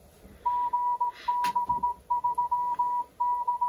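Retevis MA1 dual-band transceiver's speaker playing a received signal on a 2 m repeater channel: a single steady mid-pitched tone keyed on and off in quick groups of short beeps, starting about half a second in.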